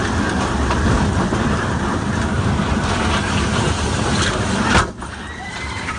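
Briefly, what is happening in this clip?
Violent storm wind blowing hard with rain, heavy wind noise over the microphone.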